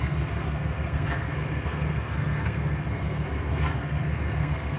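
A boat's diesel engine running with a steady, rhythmic low thumping.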